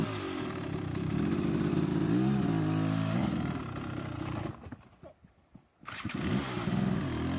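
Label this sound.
dirt bike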